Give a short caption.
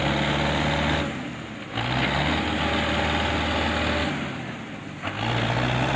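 Belarus 510 tractor's four-cylinder diesel engine revving hard while labouring against a heavily loaded sugarcane trolley.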